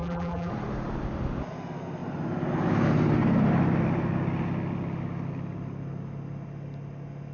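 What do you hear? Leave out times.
Mercedes-AMG GT's V8 engine and wind noise from the moving car.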